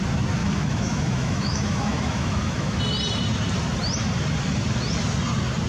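Steady low outdoor rumble, with about five short, high, rising chirps spread through it.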